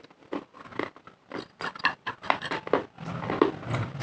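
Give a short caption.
Dry clay pieces being chewed and crunched right at the microphone: a quick, irregular run of sharp crackles as the clay is bitten and ground between the teeth.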